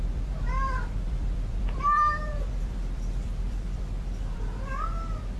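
Domestic cat meowing three times, short arched meows about a second and a half to three seconds apart, the middle one the loudest and longest. A steady low hum runs underneath.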